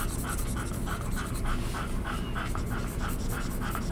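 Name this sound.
dog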